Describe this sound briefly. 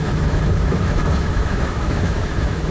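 Car cabin noise while cruising at highway speed.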